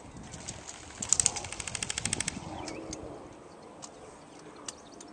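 Airsoft gun firing one rapid full-auto burst of evenly spaced shots lasting just over a second, about a second in. Birds chirp faintly afterward, and a couple of single sharp clicks follow later.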